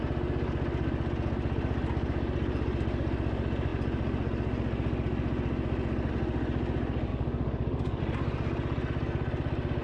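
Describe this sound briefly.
A 13-horsepower riding lawn tractor engine running steadily while the tractor is driven along.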